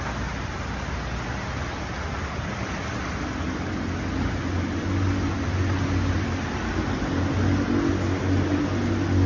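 Floodwater rushing and churning through a debris-clogged creek channel as a steady hiss. From about three seconds in, a vehicle engine's low hum joins it and grows louder.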